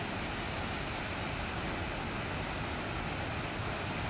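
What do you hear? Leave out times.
Gundichaghagi waterfall, a wide cascade of water crashing onto rocks and a churning pool, heard up close as a steady, unbroken rush.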